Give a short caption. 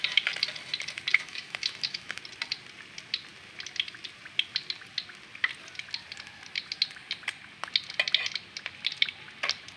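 Yellowtail scad deep-frying in hot oil in a wok, now cooked through: a steady sizzle with frequent sharp crackles and pops of spattering oil.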